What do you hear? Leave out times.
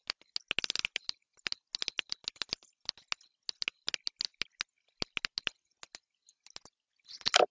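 Dense, irregular run of tiny clicks and crackles: handling and movement noise played back in fast motion.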